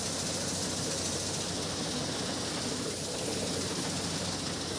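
A vehicle's engine left running, a steady low hum with loud rumbling noise over it.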